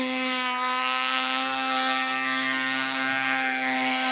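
An 18 V cordless electric planer with twin blades, cutting 1.5 mm deep into chipboard. Its motor pitch drops as the blades bite in, then it runs at a steady pitch under load.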